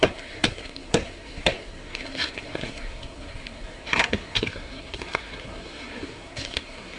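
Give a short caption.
Dry twigs and dead conifer branches snapping as someone pushes through thick forest undergrowth.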